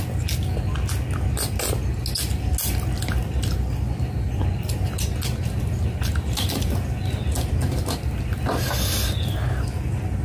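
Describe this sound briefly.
Close-up eating sounds of katla fish head curry and rice eaten by hand.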